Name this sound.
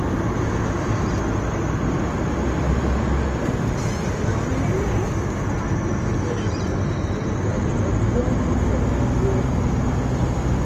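car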